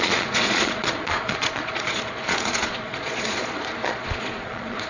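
Plastic courier mailer bag crinkling and crackling as hands handle it and work at its seal, busiest and loudest in the first couple of seconds, then quieter with a few single crinkles.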